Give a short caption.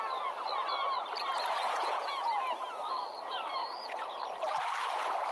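A dense chorus of many birds calling at once, short overlapping calls packed close together.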